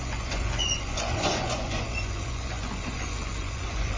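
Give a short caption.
New Holland 3600-2 tractor's diesel engine running steadily as it pulls a heavily loaded sand trolley.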